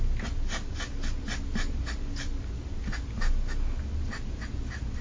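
Thick black Sharpie marker drawing quick short shading strokes on paper: a faint run of scratchy strokes, about four or five a second.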